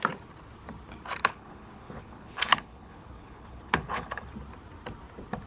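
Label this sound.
furniture assembly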